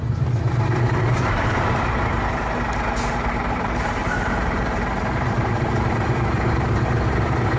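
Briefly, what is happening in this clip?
Heavy truck's diesel engine running as the truck pulls away and drives on, heard from inside the cab.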